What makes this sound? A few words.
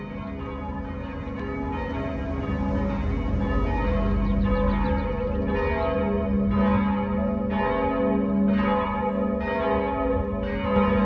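church bell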